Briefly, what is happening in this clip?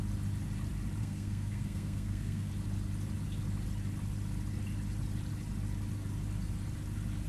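Aquarium filter running: a steady low hum with water trickling over it.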